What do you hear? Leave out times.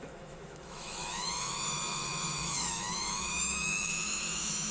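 Handheld rotary tool spinning a small wire brush wheel against a tiny brass lighter part.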